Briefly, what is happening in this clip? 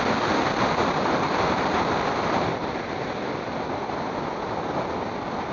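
Steady rush of wind on the microphone mixed with tyre noise on asphalt as the camera moves along a road.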